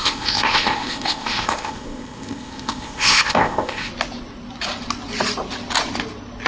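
Paper pages of a large hardcover picture book being flipped by a monkey: rustling and flapping with scattered light clicks and slaps as pages settle, and a louder swish about three and a half seconds in.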